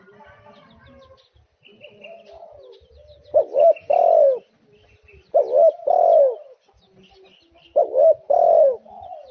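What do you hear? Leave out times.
Spotted dove (tekukur) cooing.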